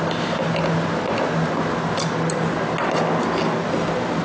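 Small screwdriver tip clicking and scraping against the steel parts inside a Craftsman ratchet head as the gear is worked out, a string of light, irregular metal clicks.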